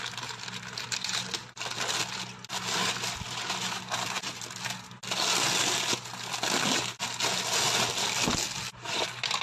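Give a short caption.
Plastic packaging crinkling and tearing as a plastic courier mailer and a clear plastic bag are opened by hand.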